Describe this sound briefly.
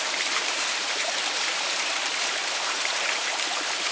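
Small mountain waterfall splashing down over rocks: a steady rush of falling water.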